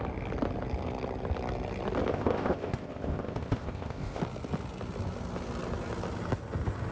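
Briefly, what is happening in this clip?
Fireworks display: aerial shells popping and crackling in quick succession, over a steady low rumble.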